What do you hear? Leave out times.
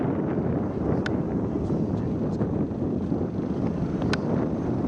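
Wind buffeting the microphone.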